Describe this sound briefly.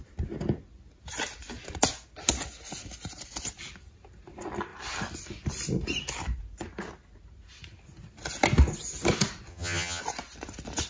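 Thin plastic card sleeves rustling and crinkling as trading cards are slid into them and handled, with irregular small clicks and a few light knocks.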